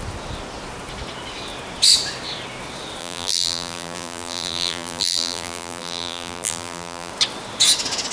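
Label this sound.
blackbird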